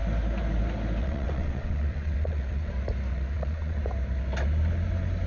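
Diesel excavator engine running steadily, its pitch shifting about two seconds in and again near the end as the hydraulics are worked. A few light knocks come through in the middle.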